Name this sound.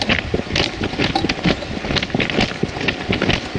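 footsteps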